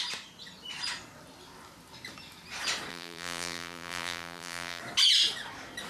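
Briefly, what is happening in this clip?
Cloncurry parrots, a subspecies of Australian ringneck, calling in loud series of rapid sharp squawks, several series separated by pauses.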